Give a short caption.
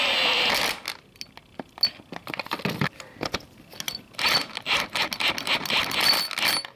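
Small metal parts of a steering shaft coupler clinking and rattling as it is handled and its bolts and nuts are fitted back on by hand, in irregular bursts of clicks and rustling.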